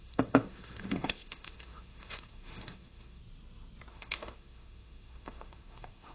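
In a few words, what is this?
snack packaging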